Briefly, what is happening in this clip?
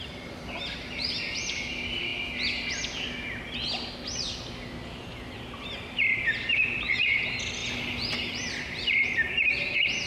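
Steady rushing of flowing water with birds chirping over it.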